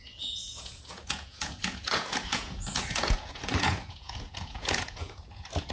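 Kitchen knife cutting into a whole green-skinned pumpkin: a run of irregular short crunches and scrapes as the blade works through the hard rind.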